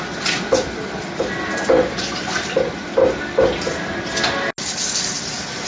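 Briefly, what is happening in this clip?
Kitchen tap running into a sink.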